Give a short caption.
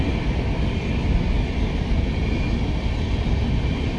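Air-conditioned coaches of a Rajdhani Express passenger train rolling past close by.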